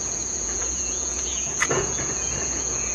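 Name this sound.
insect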